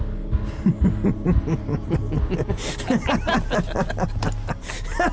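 Several voices laughing in quick, repeated bursts, growing louder and fuller about three seconds in.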